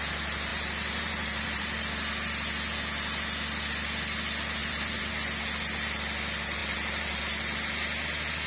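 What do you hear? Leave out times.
Band sawmill running steadily as it slabs a trembesi (rain tree) log: a low, even machine drone under the hiss of the blade cutting the wood, with a few very short dips.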